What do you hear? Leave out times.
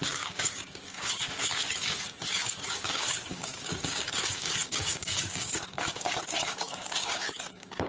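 A utensil stirring a flour and butter mixture in a stainless steel mixing bowl.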